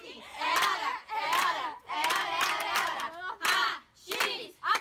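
A group of girls shouting and cheering together, with hand clapping, loudest in the second half.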